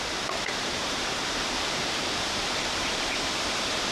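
Three light clicks in the first second as the snap lid of a small plastic spice container is opened, followed by a steady, even outdoor hiss.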